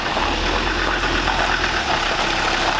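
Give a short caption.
A 4x4 engine running steadily at low speed as it tows a boat trailer along a gravel driveway.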